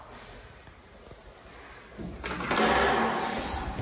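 Landing door of a 1978 ZREMB passenger lift being unlatched and opened: quiet at first, then a click and a loud metallic clunk with a ringing tail a little under three seconds in, followed by a brief high squeak.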